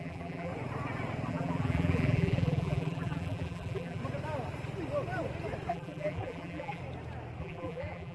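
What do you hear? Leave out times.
Road traffic passing.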